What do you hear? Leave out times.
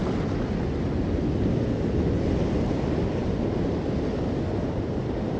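Ocean surf breaking among rocks and washing up a sand beach.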